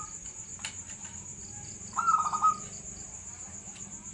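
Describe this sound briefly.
Zebra dove (perkutut) cooing.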